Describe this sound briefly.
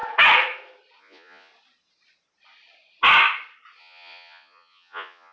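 Two dogs at play, a Belgian Malinois puppy pawing up at a larger dog.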